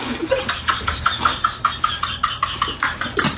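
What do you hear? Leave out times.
A mouthful of water spat out in a spray as someone breaks into laughter.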